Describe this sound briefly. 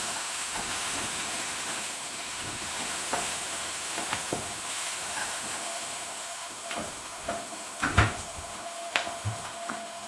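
Sliced onion and garlic sizzling in hot oil in a nonstick wok, stirred with a slotted spatula.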